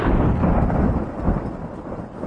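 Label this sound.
thunder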